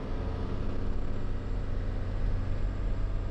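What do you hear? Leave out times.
Cabin sound of a 1993 Toyota Coaster minibus on the move: its 1HD-T turbo-diesel inline-six running under way, with a heavy low rumble.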